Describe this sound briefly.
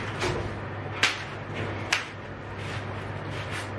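Scattered knocks and clatters as a painter handles an airless spray gun and its hose, over a steady low hum.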